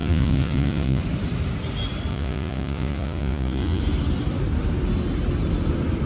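Muddy floodwater rushing along a roadside channel: a steady, noisy rush with a deep rumble underneath.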